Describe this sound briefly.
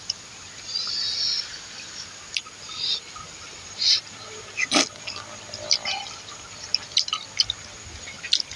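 A man slurping hot fish tom yum soup from a metal spoon and chewing, in short irregular slurps. Sharp clicks of the spoon against the bowl and plate are scattered throughout.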